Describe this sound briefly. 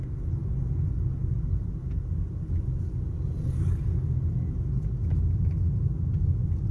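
Steady low rumble of a car driving on a paved road, heard from inside the car: engine and tyre noise, with a few faint clicks.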